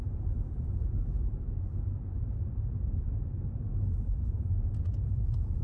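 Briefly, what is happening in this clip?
Road and engine rumble inside a moving car, heavy and low.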